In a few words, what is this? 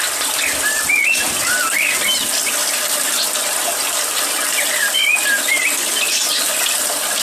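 songbird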